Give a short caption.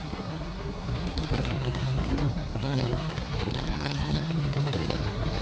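Quadcopter drone's motors and propellers humming close to the microphone, their pitch wavering up and down, with strong wind buffeting the microphone.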